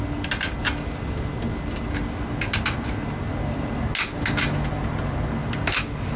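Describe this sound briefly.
Irregular sharp clicks and taps of metal and plastic as the clips of a car radio's metal mounting sleeve are handled and worked with a screwdriver.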